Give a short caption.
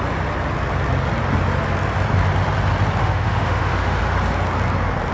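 Road traffic: a car driving past on the street, with steady road noise and a low engine hum.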